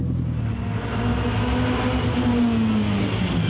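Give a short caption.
Renault Clio RS rally car's four-cylinder engine under hard driving. The engine note falls and wavers as the car slows.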